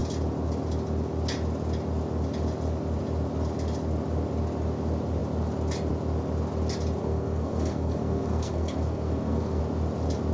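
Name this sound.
wood chipper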